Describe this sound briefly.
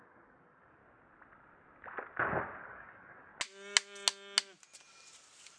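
Sharp knocks of a homemade bamboo axe striking a plastic bag of water on a wooden stump.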